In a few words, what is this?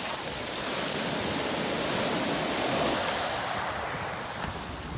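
surf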